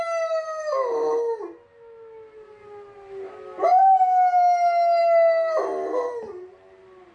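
A Lycan Shepherd dog howling to a tornado siren. Two long howls each hold a high note that slides slowly down and then breaks off, and a short cry follows near the end. Underneath, the distant siren holds one faint tone that slowly falls in pitch.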